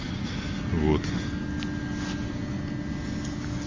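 Steady low hum of a small petrol engine running, with a constant tone over it from about a second in.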